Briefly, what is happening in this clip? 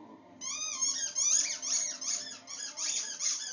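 A dog giving a fast run of short, high-pitched squeaky whines, each cry rising and falling.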